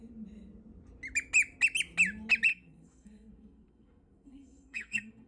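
A cockatiel singing: a quick run of about seven sharp, shrill notes, each falling in pitch, and then two more a couple of seconds later.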